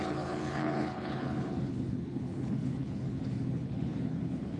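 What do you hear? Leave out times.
High-performance powerboats running past at speed one after another, engines over the rush of water off their hulls. A Shockwave passes first.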